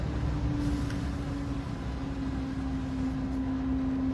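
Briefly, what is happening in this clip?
Heavy truck's diesel engine running steadily on the road, heard from inside the cab, with road and tyre noise.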